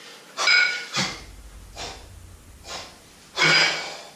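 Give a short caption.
A man breathing hard and sharply through the nose and mouth while jerking a pair of kettlebells, a quick breath with each effort.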